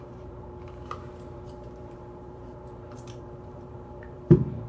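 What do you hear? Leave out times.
Light taps and clicks from objects handled on a towel-covered table, over a steady hum.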